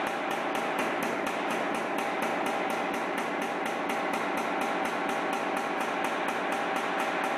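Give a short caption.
Anyang 55 lb self-contained air power hammer striking a hot 1.5-inch square bar between flat dies, in a rapid, steady run of blows over the machine's running motor.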